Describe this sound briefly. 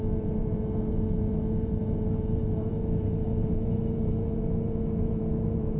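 MAN Lion's City CNG city bus heard from inside the cabin while under way: its natural-gas engine and ZF automatic driveline make a steady drone with held tones over road rumble.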